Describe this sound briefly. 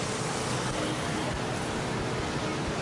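Steady, loud city-street din of traffic and a crowd's background chatter, with no single sound standing out.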